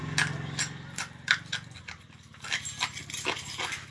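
Sharp, irregular crunching of thin light-bulb glass being chewed, coming faster in the second half. A low hum underneath fades out about halfway through.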